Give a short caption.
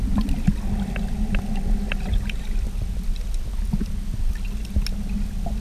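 Underwater sound picked up by a camera held below the surface in shallow reef water: a steady muffled low rumble with many scattered sharp clicks and crackles.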